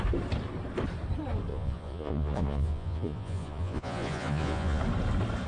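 Fishing boat's engine running steadily with wind on the microphone, a couple of sharp knocks about a second and two seconds in, and faint voices.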